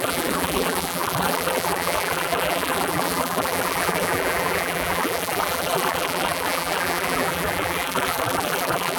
中澳沙灘, Hsiao Liouciou Island - The sound of waves
Small beach, The sound of waves and tides, Yacht whistle sound
Zoom H2n MS +XY
1 November 2014, 16:45